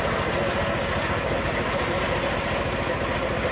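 An engine running steadily at idle with a fast, even beat, under the steady air hiss of a gravity-feed spray gun.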